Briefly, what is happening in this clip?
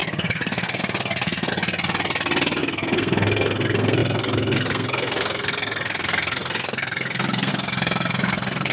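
Small wooden fishing boat's engine running steadily under way, with water rushing and splashing along the hull.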